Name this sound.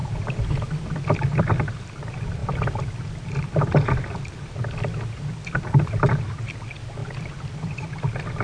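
kayak paddle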